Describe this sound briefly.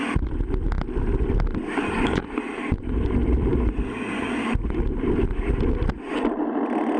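Mountain bike riding fast along a dirt trail, heard through a bike- or helmet-mounted action camera: heavy wind buffeting on the microphone and tyres rolling over dirt, with a few sharp knocks and rattles from the bike early on.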